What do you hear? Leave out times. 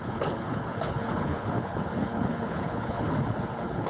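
Three sharp taps as a baby slaps the head of a small toy drum with a hand.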